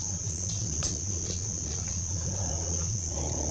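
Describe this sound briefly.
Steady high-pitched insect chorus in the woods.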